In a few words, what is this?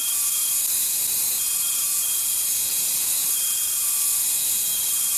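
disc sander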